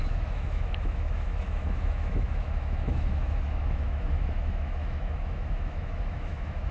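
Wind buffeting the microphone as a steady low rumble, with small waves lapping and splashing against concrete breakwater blocks a couple of times.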